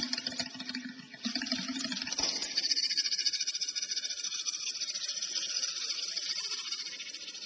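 Outdoor ambience. A low steady droning tone, broken briefly about a second in, stops about two seconds in. It gives way to a dense, high-pitched hissing buzz that slowly fades.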